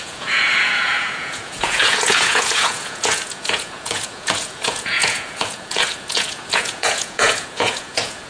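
A utensil stirring and mashing a thick, wet cottage-cheese mixture in a bowl, with short clicks against the bowl about two or three times a second from about two and a half seconds in.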